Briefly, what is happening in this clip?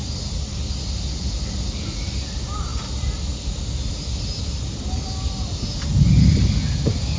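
Outdoor ambience: a steady low rumble and a faint high hiss, with scattered faint bird calls, likely crows cawing.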